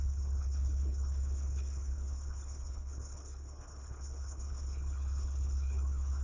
Soundscapes > Urban
AMBSea-Summer Country Road bordering marshland on Oyster Bay, early morning, crickets, birds, passing traffic, 615AM QCF Gulf Shores Alabama Zoom F3 with LCT 440 Pure
County Road bordering marshland on Oyster Bay, Gulf Shores, Alabama. Passing traffic, birds, crickets, wind, 6:15AM, summer.
marsh, birds, summer, traffic, field-recording, morning, crickets